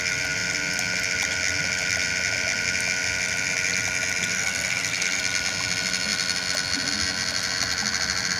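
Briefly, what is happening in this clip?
A small motor running steadily with no change in speed.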